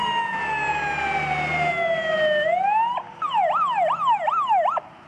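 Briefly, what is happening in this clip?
Civil-defence siren holding a steady tone.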